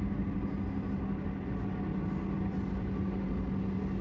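Steady road and engine noise inside a moving car's cabin: a low rumble with a constant hum.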